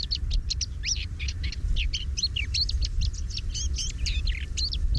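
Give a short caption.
Many small birds chirping densely, rapid high-pitched notes running together, over a steady low rumble on the microphone.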